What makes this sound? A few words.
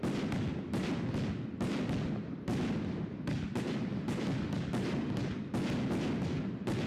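fireworks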